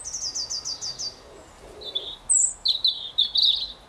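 Small songbird singing: a quick run of about eight short notes, each falling in pitch, then after a brief pause a louder burst of chirping notes.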